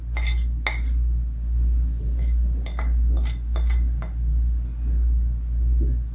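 A plastic spoon scraping and tapping against a ceramic plate in a series of light clicks as chilli and turmeric powder is pushed off onto raw fish fillets, the clicks falling off after about four seconds. A steady low hum runs underneath.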